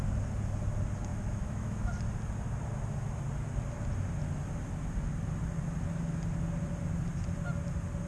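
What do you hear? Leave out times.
Geese honking a few times at a distance over a steady low rumble.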